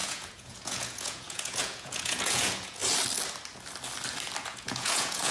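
Gift-wrapping paper crinkling and tearing as it is pulled off a small box by hand, in a run of noisy bursts that are loudest about three seconds in and again near the end.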